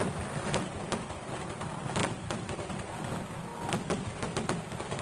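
Fireworks display going off: rapid, irregular bangs and cracks over a continuous low rumble of detonations.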